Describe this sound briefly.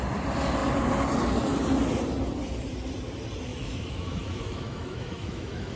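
Two electric trains passing at once: a JR West 227 series local train on the near track and a container freight train hauled by an EF210 electric locomotive behind it, wheels running on the rails.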